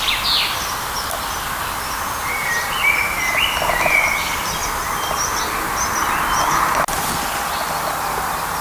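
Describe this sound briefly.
Woodland ambience.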